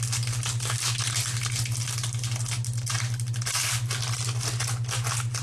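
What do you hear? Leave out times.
Foil wrapper of a trading-card pack crinkling and crackling as hands work at it to tear it open.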